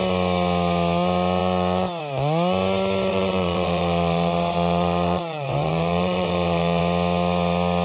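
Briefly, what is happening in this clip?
Stihl MS 381 two-stroke chainsaw ripping angico wood into boards.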